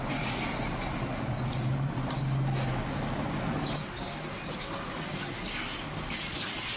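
Milk poured in a steady stream into a large steel pot, splashing and filling, starting about three and a half seconds in. Before the pour, a low steady hum.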